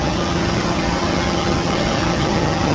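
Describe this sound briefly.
Dirt late model race car's V8 engine run flat out around a dirt oval, heard from inside the cockpit: a loud, steady drone whose pitch barely wavers, the driver never lifting off the throttle.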